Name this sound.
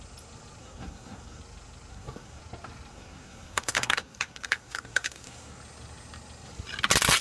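car tyre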